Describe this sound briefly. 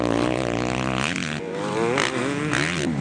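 Motocross dirt bike engines revving hard and backing off as the bikes race past, the pitch climbing and falling with each throttle change.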